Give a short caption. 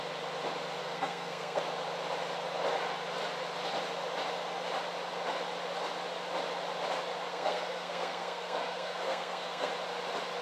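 Inside a KiHa 40 diesel railcar running at speed: the diesel engine's steady hum under the rumble of the wheels on the rails, with a rhythmic clickety-clack from the rail joints.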